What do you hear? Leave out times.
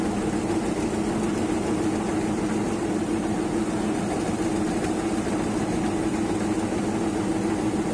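Steady mechanical drone of a bulk feed truck's engine and intake auger running, drawing feed out of the silo's outlet.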